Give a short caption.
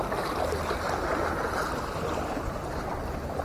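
Seawater washing against the boulders of a rock breakwater.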